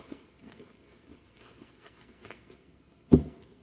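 Close-miked chewing of fried popcorn chicken: faint crunches and mouth clicks. Near the end comes a single sharp knock, the loudest sound here.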